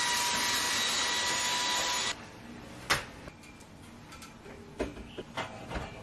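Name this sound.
vacuum cleaner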